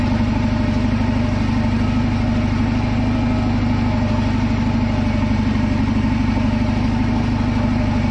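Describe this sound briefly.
Caterpillar D11 bulldozer's diesel engine running steadily, heard close to its twin exhaust stacks.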